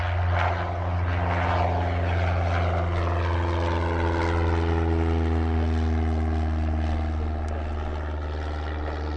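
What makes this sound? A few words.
light aircraft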